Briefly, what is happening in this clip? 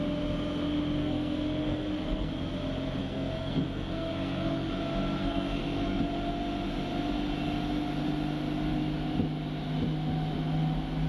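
Berlin S-Bahn class 480 electric train heard inside the passenger car: the traction motor whine rises slowly in pitch as the train gathers speed, over rolling rumble and a steady low drone. The uploader finds the drone strange.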